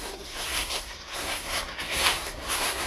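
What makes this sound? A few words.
footsteps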